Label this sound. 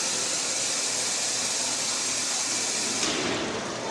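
hiss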